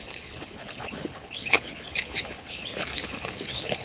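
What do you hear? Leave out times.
Goats and sheep feeding and stepping among dry leaves and gravel close by, making scattered small clicks and rustles, with birds chirping.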